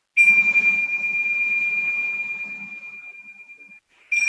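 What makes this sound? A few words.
tingsha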